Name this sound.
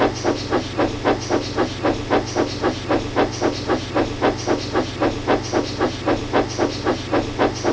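steam train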